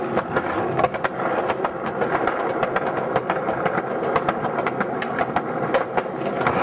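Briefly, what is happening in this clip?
Skateboard wheels rolling on rough concrete, a steady rolling noise broken by frequent irregular clicks and knocks.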